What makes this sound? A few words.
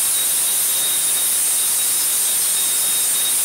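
angle grinder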